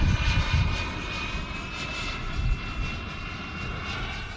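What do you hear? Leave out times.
Xicoy X-45 model gas turbine in a 3D-printed RC jet flying past: a steady high whine over a jet roar, with a sweeping, phasing sound.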